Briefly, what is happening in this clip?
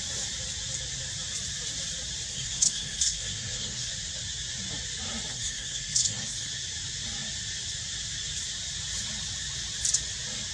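Steady outdoor background hiss with a low rumble beneath, broken by a few short high-pitched chirps.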